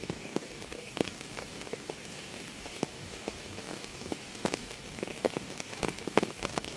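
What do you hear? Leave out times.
Steady rain falling, with many individual drops striking close by as irregular sharp taps.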